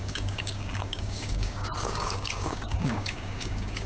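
People eating close to the microphones, chewing with small scattered clicks of chopsticks against bowls.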